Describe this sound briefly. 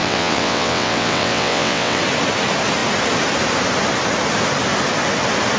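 Large mountain-river waterfall and rapids rushing over rocks in a steady, loud roar.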